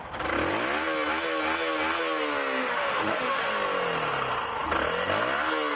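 Yamaha YBR125's warm single-cylinder four-stroke engine being revved up and let fall back several times, with a steady exhaust note between the blips.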